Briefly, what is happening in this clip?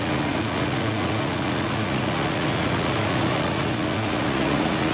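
Steady drone of a DC-3 Dakota's two radial piston engines and propellers, heard inside the flight deck during the landing approach.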